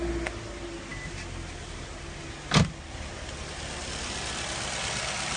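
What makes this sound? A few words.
car engine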